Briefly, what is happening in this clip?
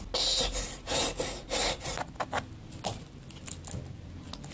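Clear adhesive tape being pulled off its roll and wound around a person's waist, in several short noisy pulls.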